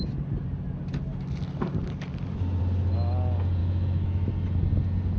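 Steady low drone of a fishing boat's engine machinery, growing louder about two seconds in, with a few sharp clicks over it.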